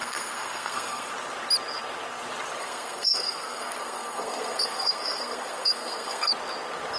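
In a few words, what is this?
animal call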